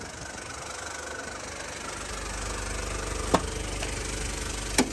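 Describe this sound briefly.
Mazda Bongo Friendee's WL-T 2.5-litre four-cylinder turbo diesel idling with a steady low drone, heard around and inside the cab.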